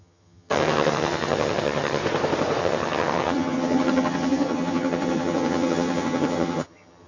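Firefighting helicopter's rotor beating rapidly, with a steady high turbine whine. It starts suddenly about half a second in, changes character a little before the middle, and cuts off suddenly near the end.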